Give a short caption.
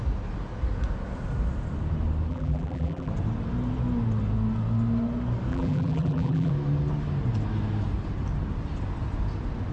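City street traffic: a steady rumble of cars on the road.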